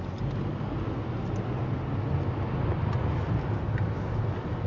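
Car engine and road noise heard from inside the cabin as the car pulls away, a steady low rumble that grows gradually louder.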